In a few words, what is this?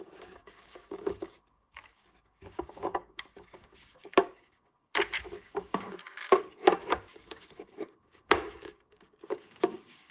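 packaging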